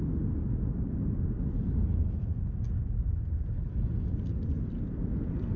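A steady low rumble throughout, with a few faint clicks about halfway through and again a little later as a fishing reel is handled.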